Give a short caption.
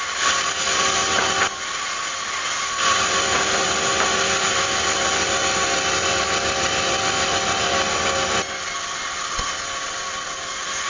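Band saw mill running and ripping rubberwood planks: a steady hum with a sawing hiss.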